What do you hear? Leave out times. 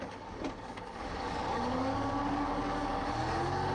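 MAZ truck's diesel engine running.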